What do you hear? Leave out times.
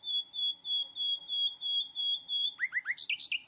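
Common nightingale singing in separate phrases: loud, rapid rattling trills broken by pauses filled with soft, thin high notes.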